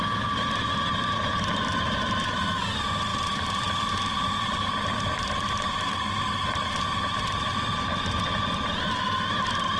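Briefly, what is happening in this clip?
Honda ST1300's V4 engine running under way on the road, with wind and road noise.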